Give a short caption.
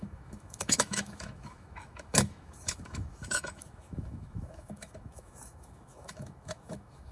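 Metal clanks and clinks of a cant hook biting into and levering a big red oak log to roll it over.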